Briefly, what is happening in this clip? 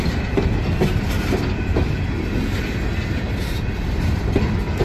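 Freight train hopper cars rolling past at the crossing.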